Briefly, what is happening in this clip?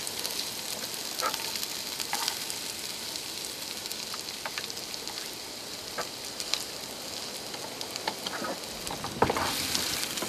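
Chopped red onion sizzling in a frying pan on a camping gas stove, stirred with a wooden spatula that clicks and scrapes against the pan now and then.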